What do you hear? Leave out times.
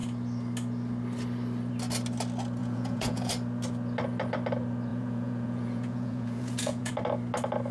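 Kenmore microwave oven started with a short keypad beep.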